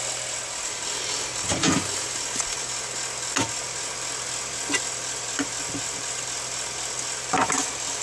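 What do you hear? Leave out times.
Occasional sharp clicks and knocks, about five of them.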